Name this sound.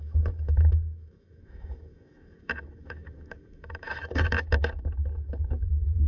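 underwater water noise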